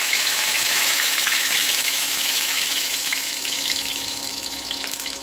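Curry leaves sizzling in hot oil in a pan: a dense, steady hiss with scattered small crackles and pops, fading somewhat over the last couple of seconds as the leaves crisp.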